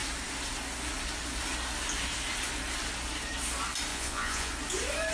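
80/20 ground beef sizzling steadily as it browns in a nonstick skillet, stirred and broken up with a fork. A sharp click about four seconds in.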